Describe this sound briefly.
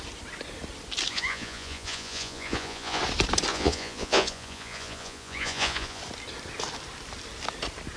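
Footsteps and handling on dry dirt and leaf litter.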